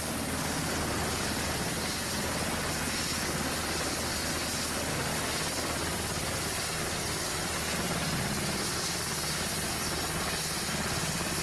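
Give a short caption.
MH-60S Seahawk helicopter's twin turboshaft engines and rotor running steadily, with a thin high whine over the dense noise.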